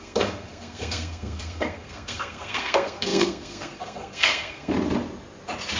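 Kitchen utensils clinking and scraping: a spoon knocking and scraping against containers and a metal cooking pot in a series of short, irregular strikes.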